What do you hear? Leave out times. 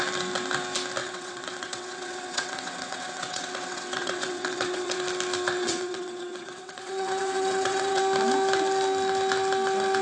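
Small electric blade grinder running steadily, its lid held down, with dried orange peel pieces rattling inside as they are ground into powder.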